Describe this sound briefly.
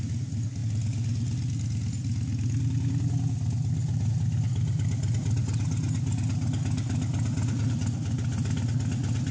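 Harley-Davidson V-twin motorcycle engine running at idle and low riding speed.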